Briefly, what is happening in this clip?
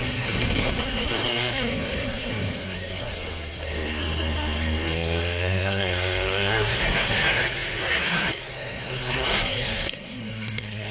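TKM BT82 100cc two-stroke kart engine heard onboard, revving up and down lap after lap. Its pitch climbs as the kart accelerates and drops off when the driver lifts.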